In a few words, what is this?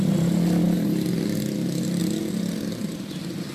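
vehicle engine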